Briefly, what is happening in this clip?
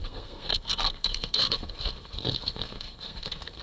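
A raccoon right up against a trail camera, its fur and paws brushing and scratching at the housing and its camouflage: irregular scrapes and knocks.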